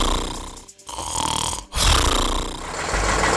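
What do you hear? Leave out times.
Crocodile roar sounds for a toy crocodile: short growling bursts, in two pairs.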